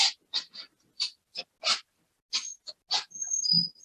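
Movement and handling noises: about a dozen short, irregular rustles and brushes as a person moves about and picks up a wooden staff, with a faint high squeak near the end and a soft low thud just before it ends.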